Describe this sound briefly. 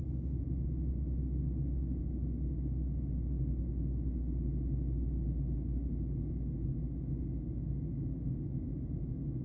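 Steady cabin drone of a Boeing 737-800 in flight, heard inside the cabin over the wing: a deep rumble from its CFM56-7B engines and the airflow.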